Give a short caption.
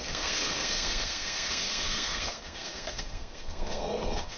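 Cardboard boxes and styrofoam packing being handled: rustling and scraping with several sharp knocks.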